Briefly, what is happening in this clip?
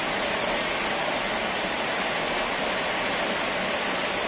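Rain falling steadily at night, an even, unbroken hiss with no separate drops standing out.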